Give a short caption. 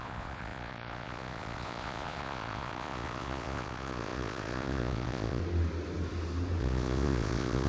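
Road traffic.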